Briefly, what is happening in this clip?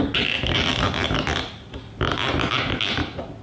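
Nylon zip tie being pulled tight through its ratchet head.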